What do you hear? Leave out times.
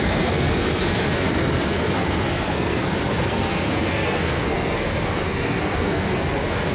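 Ocean surf.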